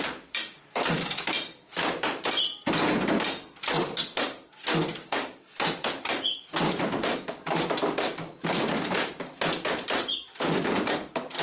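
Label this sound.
knocking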